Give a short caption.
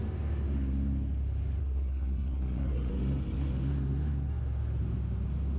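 Banger racing car's engine heard from inside its stripped-out cabin, revving up and down with its pitch rising and falling.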